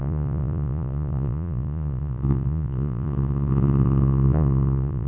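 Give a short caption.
Motor scooter engine running with road noise in city traffic.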